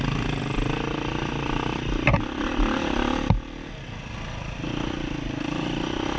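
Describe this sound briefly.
Dirt bike engine revving up and down under load on a rough trail, with clatter and knocks from the bike over rocks and roots.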